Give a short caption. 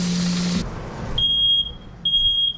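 Pompano and whiting fillets sizzling in hot avocado oil in a stainless steel pan.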